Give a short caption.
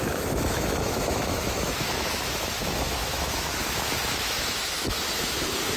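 Waves breaking in the surf, with strong wind rumbling on the microphone.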